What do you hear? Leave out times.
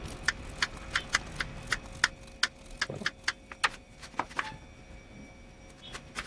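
Knife paring the rind off a small raw jackfruit on a wooden cutting board.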